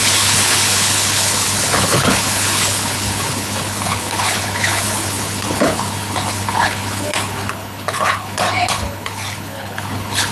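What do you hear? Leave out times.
Metal spoon stirring and scraping a thick spinach curry in a stainless steel frying pan, with repeated clinks of spoon on pan, over a soft sizzle and a steady low hum.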